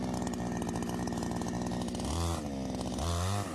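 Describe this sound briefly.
Kawashima KCS 550P 54 cc two-stroke chainsaw being pull-started: a few short bursts as it fires.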